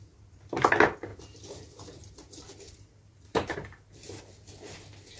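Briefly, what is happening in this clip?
Hands working chopped vegetables and a plastic jug while packing pickles: soft rustling and light clicks.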